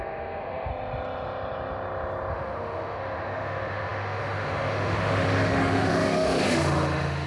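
A straight-piped pickup truck's exhaust drone coming closer and growing louder, then passing about six and a half seconds in with a drop in pitch and droning on as it goes away.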